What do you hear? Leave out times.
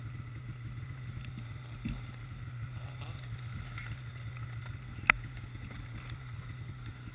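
Polaris snowmobile engine running, heard on board while riding a snowy trail, with a handful of sharp clicks and knocks.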